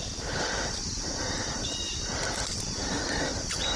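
Steady outdoor background noise, an even high hiss over a low rumble, with a couple of faint short clicks near the end.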